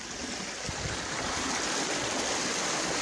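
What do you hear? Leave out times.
Small sea waves washing up a sandy shore and drawing back.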